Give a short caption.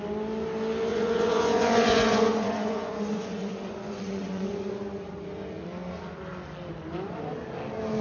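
Engines of several small stock cars racing around a dirt oval, their pitch rising and falling as they lap.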